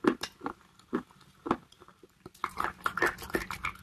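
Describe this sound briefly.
Close-miked wet chewing of creamy white-sauce penne pasta, with sticky mouth clicks and lip smacks.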